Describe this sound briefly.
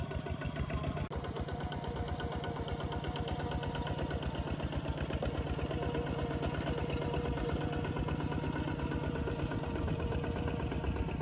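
Two-wheel walking tractor's single-cylinder diesel engine running steadily under load as it pulls a plow through the soil.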